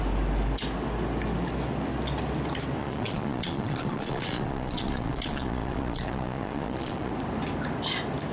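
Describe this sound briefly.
A child chewing food, with many small scattered clicks and smacks from the mouth over a steady background hiss.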